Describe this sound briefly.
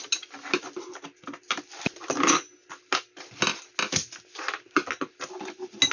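Black plastic corner connectors and poles of a worm-bin stand being handled and fitted together on a wooden floor: irregular clicks, knocks and clatter.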